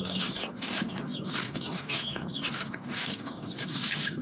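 Young chicks peeping, many short down-curving peeps a second, with scattered clicks and rustles.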